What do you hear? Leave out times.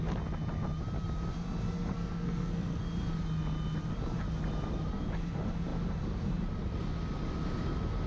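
Kawasaki jet ski running at speed over choppy water, with heavy wind noise on the bow-mounted camera's microphone and the hull slapping through the chop.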